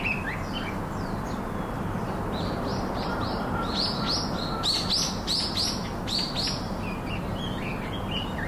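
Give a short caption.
Caged budgies and cockatiels calling.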